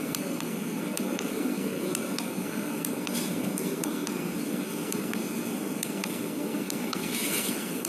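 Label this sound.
push-button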